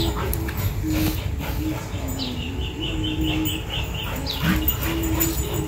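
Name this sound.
dog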